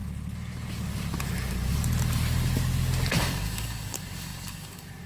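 Off-road SUV engine running under load as the vehicle pulls on a spruce tree to break it. The engine swells from about a second in, with a sharp crack about three seconds in and a smaller click shortly after.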